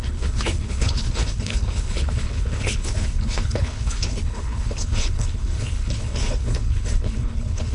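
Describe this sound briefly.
Newborn puppies suckling at their mother's teats: many small, irregular wet clicks and smacks over a steady low rumble.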